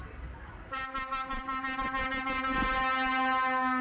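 A vehicle air horn sounding one long, loud, steady blast, starting about a second in.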